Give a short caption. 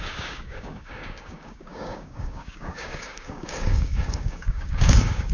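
A horse walking on a sandy dirt track, its hoofbeats clip-clopping.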